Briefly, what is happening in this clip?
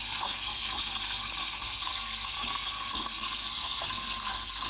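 Espresso machine steam wand hissing in a stainless steel pitcher of milk as the milk is steamed.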